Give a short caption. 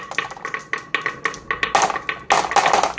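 Glass marbles rolling and clattering through a marble run, clicking against the track and each other.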